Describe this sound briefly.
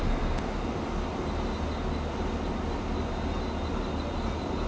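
Irish Rail passenger trains running through stations: a steady low rumble of a passing train.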